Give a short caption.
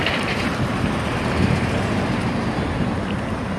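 Road traffic: cars driving past on a city street, the noise gradually fading.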